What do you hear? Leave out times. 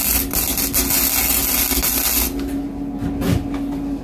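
Electric arc welding on a cracked steel lawn-mower deck.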